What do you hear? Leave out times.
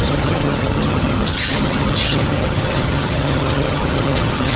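Steady low hum of the room's machinery, with a few brief rustles of the ballistic vest's fabric being handled.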